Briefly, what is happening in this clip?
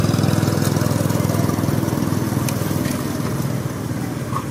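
A small engine running with a low, steady drone that slowly fades away, with a few faint ticks.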